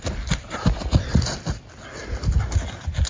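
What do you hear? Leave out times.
Running footsteps of trainers on a grass lawn: quick, irregular dull thuds as a person sprints, stops and turns.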